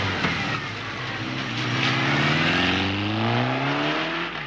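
Motorcycle engine revving as it accelerates away, its pitch rising steadily for about three seconds before fading near the end.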